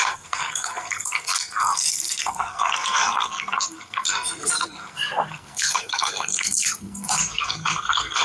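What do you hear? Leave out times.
Close-miked eating sounds of mutton curry and rice eaten by hand: wet chewing, smacking and squishing as a rapid, irregular stream of clicks, with a few short pauses.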